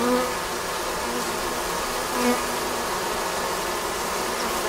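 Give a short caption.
Honey bees buzzing steadily at a hive entrance.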